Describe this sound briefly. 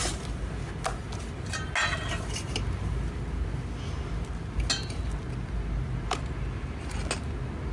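Wire balloon whisk folding meringue into egg-yolk batter in a stainless steel bowl: soft scraping and swishing, with several sharp clinks of the whisk against the bowl.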